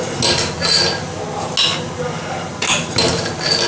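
Wooden rolling pin rolling out a small disc of maida dough on a plastic sheet: a few sharp, irregularly spaced clicks and taps as the pin and dough are worked and turned.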